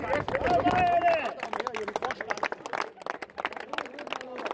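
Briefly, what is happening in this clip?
A small group clapping steadily.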